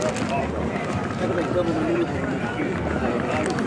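Indistinct voices of people talking in the background on a city street, with footsteps on pavement.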